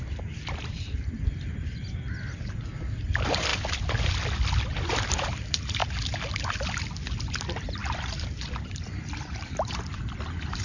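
Snakehead fish thrashing and splashing at the surface of shallow, weedy water: a run of irregular splashes starting about three and a half seconds in.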